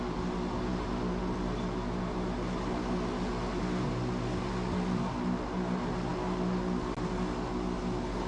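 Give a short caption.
Wengernalpbahn electric rack-railway train climbing: a steady motor hum with several fixed tones over an even rolling and running noise.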